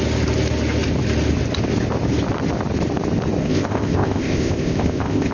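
A fishing boat's engine running steadily, with wind buffeting the microphone and the light clatter of plastic eel-trap tubes being handled on deck.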